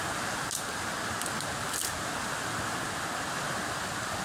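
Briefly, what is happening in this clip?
Steady rush of a flood-swollen river.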